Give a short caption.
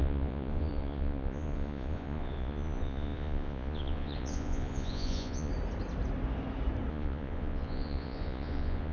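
Birds chirping over a steady low outdoor rumble.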